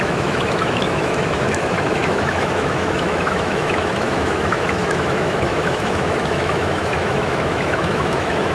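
Steady sound of running water, like a flowing stream, with small splashy ticks scattered through it.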